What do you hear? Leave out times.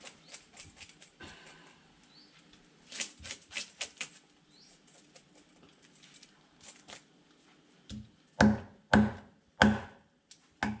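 Large kitchen knife striking a wooden chopping block while cutting up a tilapia.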